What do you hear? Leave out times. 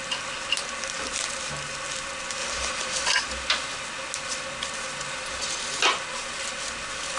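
Hands handling a stiff starched burlap hat and its pinned fabric lining: scattered rustling with irregular small sharp clicks and taps, a handful of them louder.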